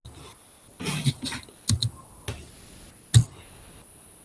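A few faint, scattered clicks at a computer, about five in all, the sharpest about two-thirds of the way through.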